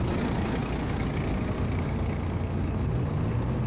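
Road traffic: a motor vehicle's engine and tyre noise, steady throughout, with a low engine hum coming in about three seconds in.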